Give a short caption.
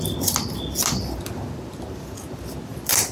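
Kitchen scissors snipping through raw chicken: a few short, sharp snips.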